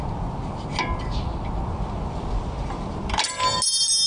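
A flathead screwdriver prying at the front retaining spring of a BMW F30 sliding brake caliper, with a low scraping rumble and a couple of clicks. About three and a half seconds in comes a sudden metallic clang with ringing as the spring snaps free.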